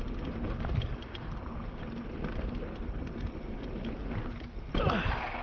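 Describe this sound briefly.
Mountain bike rolling fast down a dirt and rock trail: tyres crunching over the ground, wind buffeting the microphone, and the bike rattling with sharp clicks over bumps.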